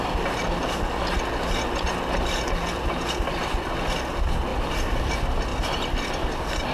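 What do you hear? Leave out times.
Bicycle rolling along an asphalt road, heard from on the bike: steady wind and road noise with constant small rattles and clicks from the bike and its fittings.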